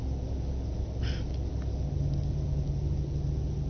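Low, steady wind rumble on the microphone over open lake ice, with a faint steady hum from about two seconds in.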